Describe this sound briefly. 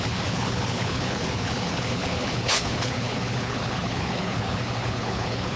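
Steady rush of airflow past a glider's cockpit in engineless soaring flight.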